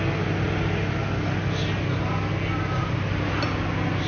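A steady low machine hum, with one faint click near the end.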